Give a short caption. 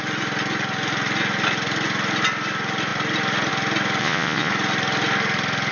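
Gravely walk-behind tractor engine running steadily under load, driving a chain trencher whose digging chain keeps up a fast, even clatter as it cuts through soil.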